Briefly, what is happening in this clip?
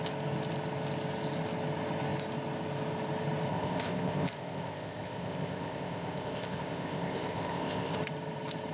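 A steady mechanical hum with a high whine, typical of a spray booth's extractor fan running.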